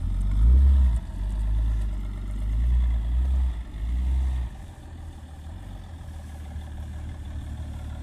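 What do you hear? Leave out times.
BMW E39 530d's 3.0-litre straight-six turbodiesel idling through an aftermarket Proex exhaust and being revved.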